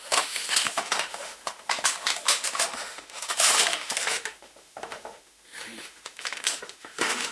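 Cardboard Funko Pop box being opened and its clear plastic insert crackling and rustling as the vinyl figure is pulled out: a rapid, irregular run of crinkles and scrapes.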